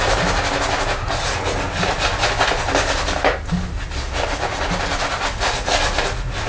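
Badger-hair shaving brush scrubbing shave-soap lather on a man's face: a faint, continuous soft rubbing made of irregular brush strokes, with one slightly stronger stroke near the middle. This is face lathering, working water into the lather to build it up thick.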